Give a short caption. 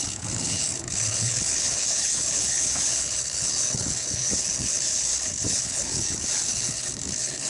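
Sport-fishing boat's engine running in reverse as the boat backs down on a hooked marlin, under a steady rush of wind and water. The ratcheting of a big-game trolling reel being cranked comes and goes over it.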